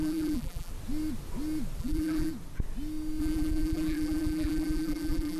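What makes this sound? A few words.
mole repellent stake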